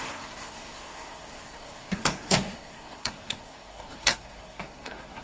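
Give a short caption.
Hot water poured in several portions into caramelized sugar in a stainless steel saucepan.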